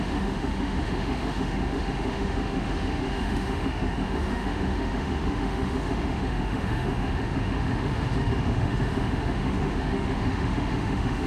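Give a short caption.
Diesel-electric multiple unit (DEMU) train running by on the station line: a steady rumble with clicks of wheels over rail joints and short high-pitched wheel squeals.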